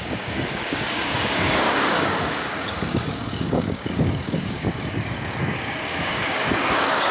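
Bicycle rattling and knocking over uneven asphalt as it is ridden, with wind noise. An oncoming car passes about one and a half seconds in, a rising and falling rush of tyre and engine noise. A second rush of noise comes near the end.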